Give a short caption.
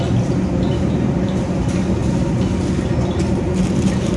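Steady low roar and hum of commercial kitchen equipment around a large stainless steel stockpot heating on its burner, with a few scattered sharp clicks.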